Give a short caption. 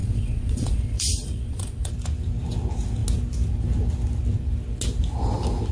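Scattered small plastic clicks as a pick works the clips of a wiring-harness connector plug, over a faint low hum.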